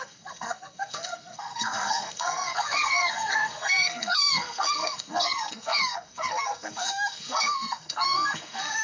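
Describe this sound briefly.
A litter of young puppies whining and crying, many short high-pitched cries overlapping, each rising and falling in pitch.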